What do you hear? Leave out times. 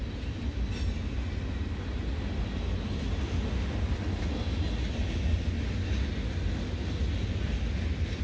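Freight cars of a passing mixed-freight train rolling by at steady speed: a continuous rumble of wheels on rail, with some clickety-clack.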